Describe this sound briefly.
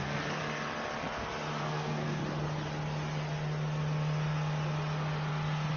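Mahindra Thar engine revving hard as the jeep drives through a muddy pond, with water splashing and spraying around the wheels.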